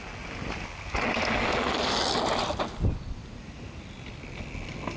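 Propain Tyee mountain bike riding over a trail: low tyre and trail noise, with a loud rushing burst of noise about a second in that lasts over a second before dying back down.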